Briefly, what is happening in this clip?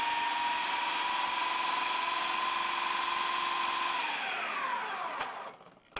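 Food processor motor running steadily with a whine, blending a thick mix of cream cheese and brown sugar.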